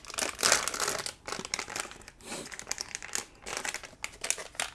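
Plastic packaging bag crinkling as it is torn open and peeled off, with a dense run of crackling about half a second to one and a half seconds in, then scattered crackles.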